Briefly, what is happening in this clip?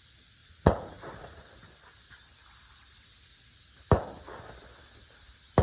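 Four gunshots, each a sharp crack with a short echo trailing off.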